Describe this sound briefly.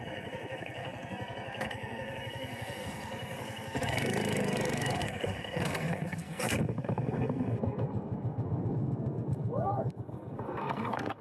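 Small motorcycle engine running under way with wind rushing past the rider's microphone.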